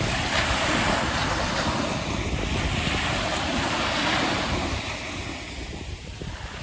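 Small ocean waves breaking and washing up a sandy beach, with wind buffeting the microphone. The surf eases off about five seconds in as the wash draws back.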